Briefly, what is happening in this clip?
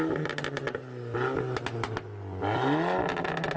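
Volkswagen Golf 8 R's turbocharged 2.0-litre four-cylinder revved again and again through its quad exhaust. Each rev rises and falls away with a rattle of crackles and pops on the overrun, the sign of a crackle-map tune.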